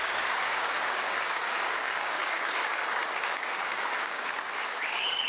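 Audience applauding steadily in a large hall. Near the end a single high whistle rises, holds, and falls away over the clapping.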